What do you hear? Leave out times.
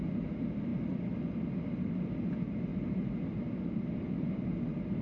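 Steady engine and rushing-air noise inside a jet airliner's cabin on final approach, a low, even drone with no break.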